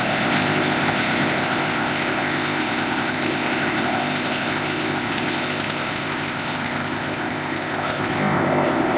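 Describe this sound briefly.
Engine of a Range Road RR5022 portable bandsaw mill idling.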